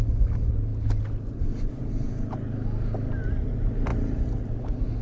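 Steady low hum of a boat motor, with a light wash of wind, and a few short, sharp clicks as a minnow is hooked onto a jig by hand.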